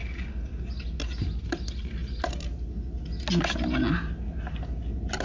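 A few small, sharp clicks and ticks from fine jewelry wire and a small stone being handled and twisted by hand, over a steady low hum.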